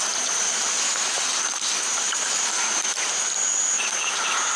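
Crickets trilling steadily at a high pitch, with a few faint clicks.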